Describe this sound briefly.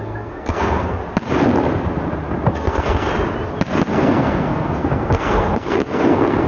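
Aerial firework shells bursting in a near-continuous barrage of bangs and booms, one after another.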